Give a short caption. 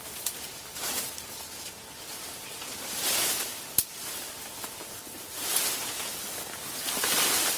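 A tactical bayonet chopping at the base of a small hazel sapling.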